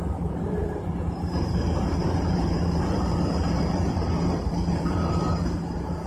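Steady low rumble and hum of distant heavy engines, with a steady high buzz coming in about one and a half seconds in.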